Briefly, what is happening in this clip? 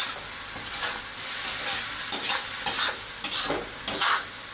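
Straw mushrooms stir-frying in oil in a wok, sizzling steadily.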